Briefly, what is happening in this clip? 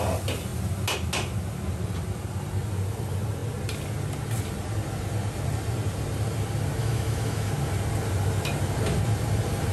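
Minced beef sizzling and frying in a wok while a metal ladle stirs it, scraping and clanking against the pan, over a steady low rumble.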